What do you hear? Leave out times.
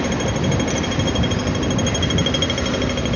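Busy city street traffic noise.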